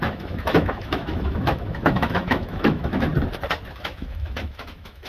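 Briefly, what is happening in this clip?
Hail and heavy rain pelting the ground and nearby surfaces in a thunderstorm: a dense, rapid clatter of hits over a steady rushing hiss.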